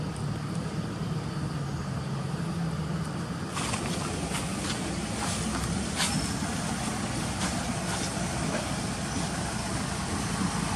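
Steady low hum of a road vehicle's engine under outdoor background noise. About three seconds in, the sound changes abruptly to a brighter hiss with scattered light clicks.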